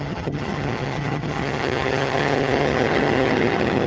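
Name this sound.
train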